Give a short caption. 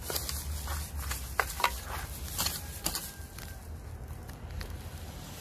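Footsteps and rustling among garden plants: irregular crackles and clicks.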